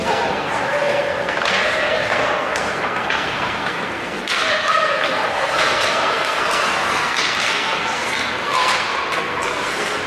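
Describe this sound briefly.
Ice hockey play in an arena: repeated sharp knocks and thuds of puck and sticks hitting the boards and each other, with distant players' shouts.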